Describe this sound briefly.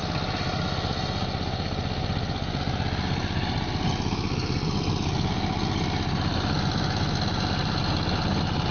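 Dongfeng power tiller's 12 HP Changchai single-cylinder diesel engine running steadily under load while tilling flooded paddy mud.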